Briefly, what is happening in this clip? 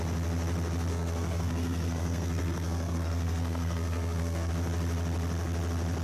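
Airboat's engine and air propeller running steadily under way, a loud, even drone that holds a constant pitch throughout.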